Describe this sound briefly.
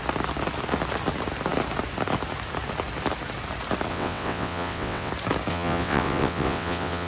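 Heavy rain falling steadily, a dense, even patter of drops striking surfaces.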